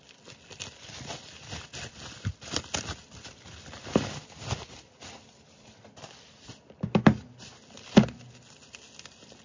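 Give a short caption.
Plastic bubble wrap crinkling, crackling and tearing as it is pulled off packages, with several dull thuds of boxes set down on the desk.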